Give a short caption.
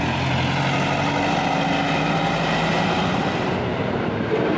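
Engine of an old bus running and pulling.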